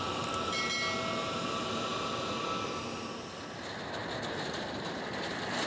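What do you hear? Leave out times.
Jet airliner engines roaring as planes land: first a Boeing 737 touching down, its engine tone falling as it passes.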